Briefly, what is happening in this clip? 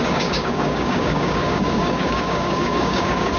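MB jaw crusher bucket on a tracked excavator crushing concrete rubble over the excavator's steady diesel engine and hydraulic hum, with crushed pieces knocking and clattering as they fall onto the pile.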